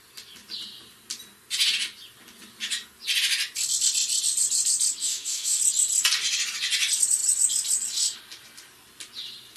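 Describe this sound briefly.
Great tits at a feeder.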